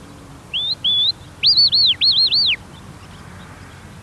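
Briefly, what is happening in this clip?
A sheepdog handler's shepherd's whistle giving commands to a working Border Collie herding sheep. It is a string of high whistle calls.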